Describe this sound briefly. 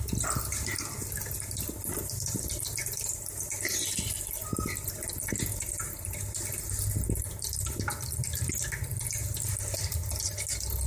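Pet drinking fountain running: thin streams of water pour from the spouts on its central column and splash steadily into the water in the bowl.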